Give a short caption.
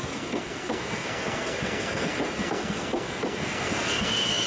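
South Western Railway Class 450 Desiro electric multiple unit running past close by, its wheels clattering rapidly over the rail joints.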